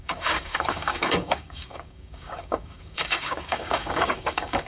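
Hardback books and magazines being handled: paper and dust jackets rustling, with short knocks as they are moved and set down, and one sharp tap a little past two and a half seconds in.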